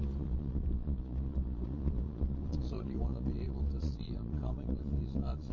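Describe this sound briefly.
Car interior noise while driving: a steady low engine and road rumble heard from inside the cabin.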